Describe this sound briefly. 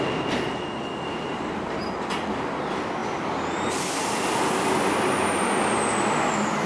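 R160 subway train pulling out of the station and moving away. A steady high electric whine and a string of wheel clicks over rail joints come first.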